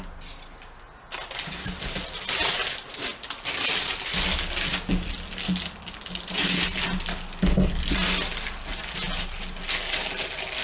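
Clear plastic bag crinkling and rustling as a plastic model kit sprue is handled and pulled out of it, with a single sharper knock about seven and a half seconds in.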